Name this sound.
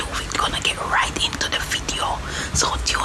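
whisper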